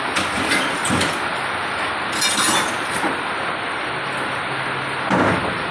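Knocks and clinks among charred debris and loose wooden boards, with one much louder knock a little before five and a half seconds in, over a steady hiss.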